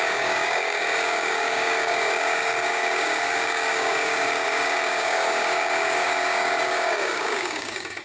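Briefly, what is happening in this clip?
Reaim 450 W electric jigsaw cutting a circle in plywood, its motor running with a steady drone whose pitch dips briefly a couple of times.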